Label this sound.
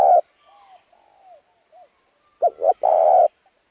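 dove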